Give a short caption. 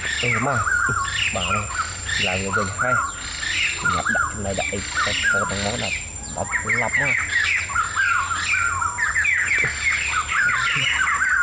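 Many birds squawking and chirping continuously, short calls overlapping thickly.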